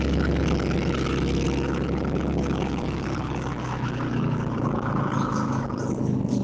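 1984 Corvette's 5.7-litre V8 running at high revs under load during a burnout, heard from inside the cabin. The engine note shifts about three and a half seconds in.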